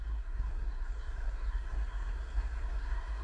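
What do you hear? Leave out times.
Tracked Small Unit Support Vehicle (SUSV) running over deep snow with a steady, heavy low rumble.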